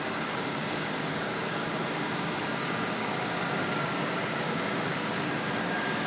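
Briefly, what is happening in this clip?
Heavy-haul rig moving slowly with a heavily loaded multi-axle trailer: a steady diesel engine noise that grows gradually louder.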